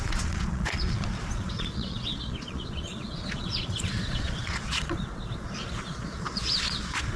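Outdoor ambience: faint small-bird chirps scattered over a steady low rumble, with a few sharp clicks, the two strongest about a second in and another a little after five seconds.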